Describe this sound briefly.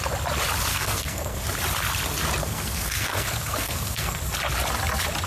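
Footsteps of people walking through tall grass, with irregular swishing and rustling of the stalks, over a steady low rumble.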